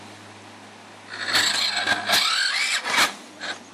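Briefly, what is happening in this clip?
Radio-controlled crawler truck's small electric motor and drivetrain whining in repeated short bursts of throttle, the pitch rising and falling as it starts and stops.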